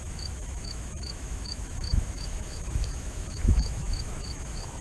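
A cricket chirping faintly and steadily, about two and a half chirps a second, with a couple of soft low thumps midway.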